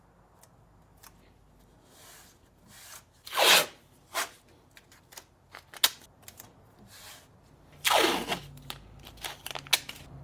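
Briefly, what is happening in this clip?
Blue masking tape being ripped off the roll in several short, loud tears and rubbed down by hand onto a thin titanium sheet, with quieter rustling and rubbing between the tears.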